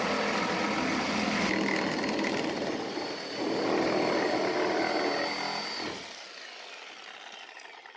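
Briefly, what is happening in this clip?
Corded reciprocating saw cutting through the steel tube frame of an IBC tote's cage.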